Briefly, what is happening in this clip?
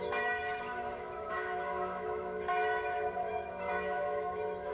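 Church bells ringing.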